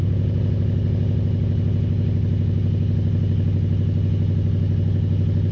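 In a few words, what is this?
car exhaust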